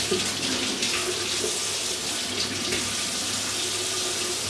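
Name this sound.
water tap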